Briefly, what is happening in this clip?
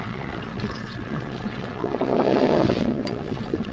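Wind and water noise on a small boat at sea.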